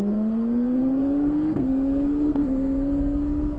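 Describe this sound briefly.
BMW S1000RR inline-four sport bike engine heard from on board.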